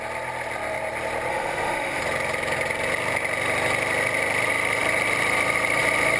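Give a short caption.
A 66/80cc Chinese two-stroke bicycle engine kit running under way.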